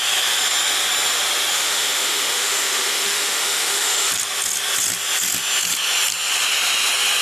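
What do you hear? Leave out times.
Vacuum cleaner running with its hose nozzle pressed against a cat's face and paws: a steady suction hiss and whine, broken by many irregular pops and knocks as the nozzle rubs against the cat.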